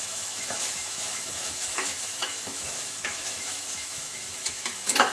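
A wooden spatula stirring a thick tomato and spice sauce in a frying pan, scraping and tapping against the pan while the sauce sizzles steadily. One sharper, louder knock comes near the end.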